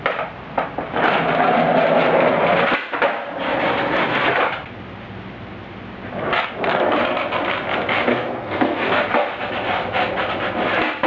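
Skateboard rolling on a concrete floor, with sharp clacks and knocks as the board hits the floor and ramps; it goes quieter for a second or two around the middle, then the rolling and clacks pick up again.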